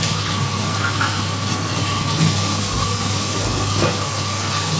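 Kitchen tap running steadily into a sink while hands are washed under it, with a faint steady tone beneath the rush of water.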